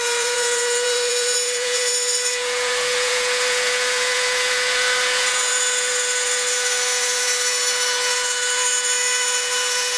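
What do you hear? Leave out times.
Router spinning a bearing-guided cutter at high speed, a steady high machine whine, while it cuts the edge of an MDF pattern.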